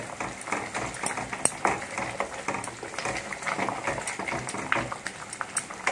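Thick curry gravy bubbling in a kadai, with irregular soft pops and clicks as a spoon stirs through it and scrapes the pan.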